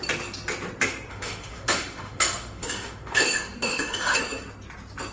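Spoons and forks clinking and scraping on plates and bowls as several people eat: irregular sharp clinks, about two a second, some ringing briefly.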